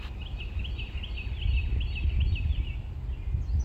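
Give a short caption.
Songbirds singing in three short runs of rapid, repeated high chirps over a steady low rumble.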